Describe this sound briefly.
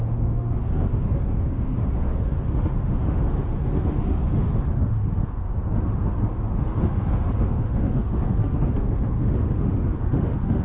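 Wind rushing over a camera mounted on the outside of a moving car, with steady tyre and road noise and the engine underneath at highway speed.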